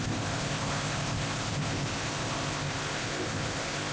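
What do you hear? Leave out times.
Thunderstorm downpour: heavy rain pouring steadily.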